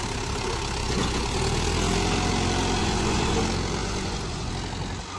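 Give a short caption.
Heavy diesel engine idling steadily close by.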